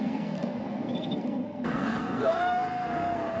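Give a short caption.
Kick-start scooter engine started: a few knocks from the kick-start.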